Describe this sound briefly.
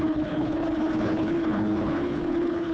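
Quadrysteria Mini Mamba 250-size racing quadcopter's motors and Gemfan 6x4 propellers whining in flight, recorded on the airframe.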